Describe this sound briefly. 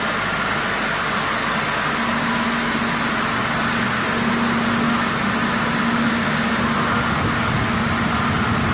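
Fully automatic macaroni production line running: the extruder's electric motors, die cutter and conveyors give a loud, steady mechanical drone with a constant hum.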